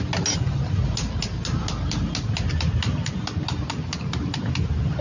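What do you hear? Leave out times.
Spoon tapping on a balut duck egg's shell to crack it.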